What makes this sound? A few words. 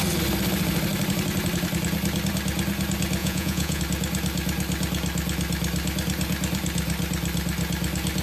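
motorcycle engine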